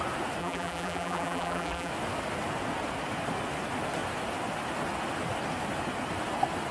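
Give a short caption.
Steady rushing of flowing water.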